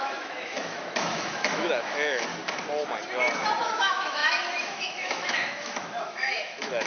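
Many voices talking over one another in a large hall, with a few sharp knocks.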